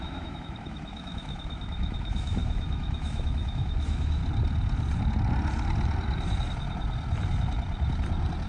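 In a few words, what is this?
tractor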